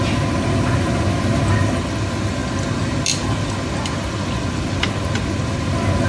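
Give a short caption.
Spring rolls deep-frying in a pan of hot oil, a steady sizzle and bubbling, with metal tongs clicking against the pan now and then.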